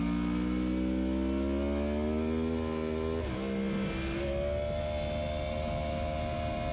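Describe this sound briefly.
Sport motorcycle engine heard onboard at track speed, its revs climbing under acceleration and falling off for corners, with sharp drops in pitch at quick upshifts.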